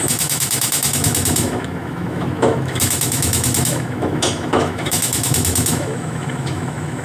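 Gas hob's spark igniter clicking rapidly, about ten clicks a second, in three bursts as the burner knob is held in, with a few single knocks between the bursts.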